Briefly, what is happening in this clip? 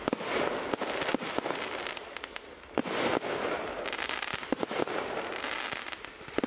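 Professional aerial fireworks in a continuous rapid barrage.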